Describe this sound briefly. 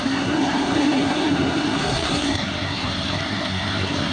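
Caterpillar crawler excavator's diesel engine working under load, its pitch rising and falling as the hydraulics dig and swing.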